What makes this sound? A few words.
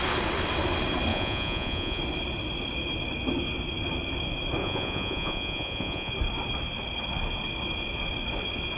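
water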